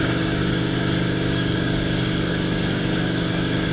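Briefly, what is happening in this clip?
Helicopter engine and rotor heard from inside the cockpit in level flight: a steady drone with several constant tones over a rushing noise.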